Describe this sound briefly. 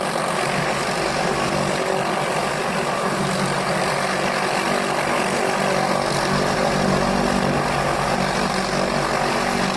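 Light turbine helicopter hovering close by with a long line slung below, its rotor and turbine running steadily.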